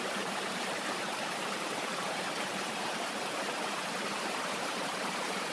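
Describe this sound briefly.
A stream rushing steadily, an even unbroken sound of flowing water.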